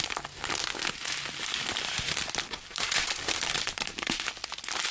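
Strips of thin clear plastic zip bags holding round diamond-painting drills crinkling and crackling as they are handled, in a quick irregular run of small crackles.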